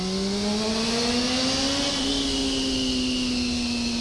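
Sport motorcycle engine accelerating, its note rising steadily for about two seconds, then easing off with the pitch slowly falling, under loud wind rush.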